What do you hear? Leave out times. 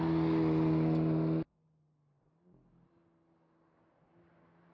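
Hyundai Elantra N's 2.0-litre turbocharged four-cylinder engine heard from the roadside in several cut-together passes.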